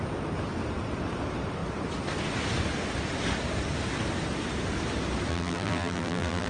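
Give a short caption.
Sea surf breaking and washing against a rocky shore, a steady rush of water, with wind buffeting the microphone.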